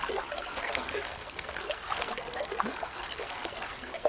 river Drava, Loka, Slovenia - soft white bubbles